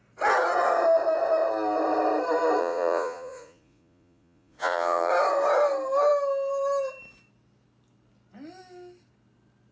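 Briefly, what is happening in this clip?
A Doberman howling in five long, wavering howls with short breaks between them.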